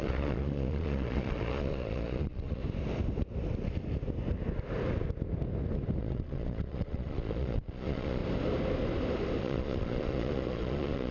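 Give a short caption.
Steady loud rush of wind buffeting a helmet-mounted camera's microphone, mixed with the rumble of skateboard wheels rolling fast on asphalt, with a few sharp clicks.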